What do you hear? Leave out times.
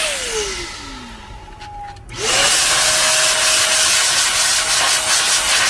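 Handheld electric air blower running in three runs, each a steady high motor whine over rushing air.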